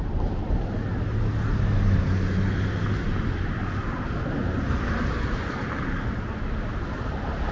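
Road traffic on the Pacific Coast Highway: vehicles driving past, with a low engine rumble that swells about one and a half seconds in and a rush of tyre noise around the middle.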